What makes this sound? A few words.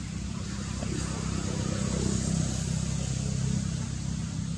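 vehicle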